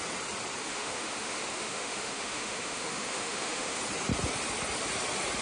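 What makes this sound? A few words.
campfire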